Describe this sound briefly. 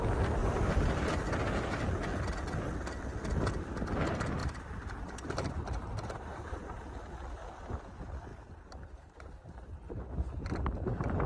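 Wind buffeting the microphone while an electric dirt bike rides a bumpy dirt road, its tyres rumbling on gravel with scattered clicks and rattles over the bumps.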